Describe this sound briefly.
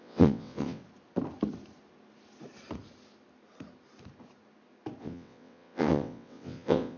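Bare feet, hands and body thudding and slapping on a wooden stage floor as a dancer rolls and crawls: a dozen irregular knocks.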